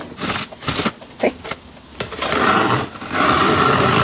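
Chef's knife chopping green onions on a cutting board in a few sharp taps, then the blade scraping across the board twice, about a second each, as the chopped onion is gathered up.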